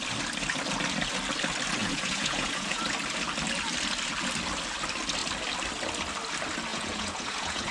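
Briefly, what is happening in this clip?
Water pouring steadily out of a plastic jerrycan in a continuous gushing stream.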